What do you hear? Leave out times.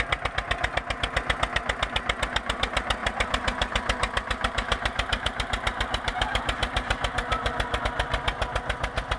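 Eicher 242 tractor's diesel engine running under load as it pulls a 16-disc harrow through stubble soil, with a rapid, even beat of firing pulses.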